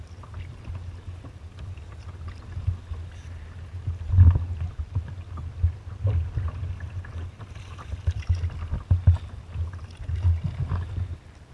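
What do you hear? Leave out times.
Water splashing and lapping against a kayak's hull as it moves, with steady wind noise on the microphone and scattered sharp knocks against the hull.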